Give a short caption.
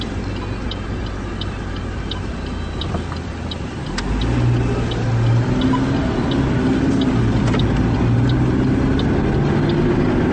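Car engine and tyre noise heard from inside the cabin while driving.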